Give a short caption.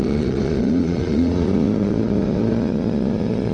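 ATV engine running steadily while riding.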